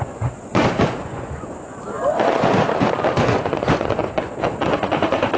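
Aerial fireworks shells bursting with sharp bangs, one right at the start and another about a second in. From about two and a half seconds a dense barrage follows: many rapid bangs and crackling that run on until near the end.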